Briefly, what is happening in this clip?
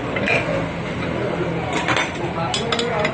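Steel hand tools clinking and knocking against a cast-iron sewing machine head.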